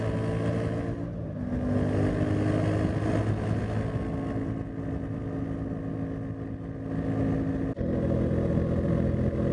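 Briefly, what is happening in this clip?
Yamaha Ténéré 700's CP2 parallel-twin engine through its stock exhaust, under way at speed.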